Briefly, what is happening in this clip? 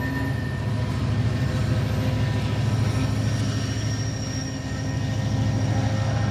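Union Pacific freight train rolling through a grade crossing.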